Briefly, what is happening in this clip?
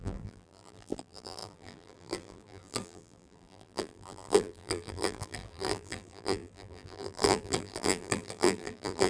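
Veritas router plane taking thin shavings from the floor of a half-lap dovetail recess, cleaning it flat to depth: repeated short scraping cuts with small clicks and knocks, in runs broken by brief pauses.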